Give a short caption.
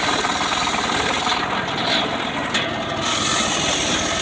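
Homemade engine-driven portable sawmill (gergaji srekel) running steadily while its saw cuts through a log.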